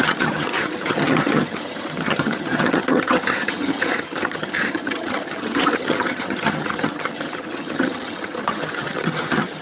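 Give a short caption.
Rolled newspaper tubes rustling and crinkling as a tube end is threaded through the woven rows and pulled tight, with small irregular clicks and scrapes of the paper strands.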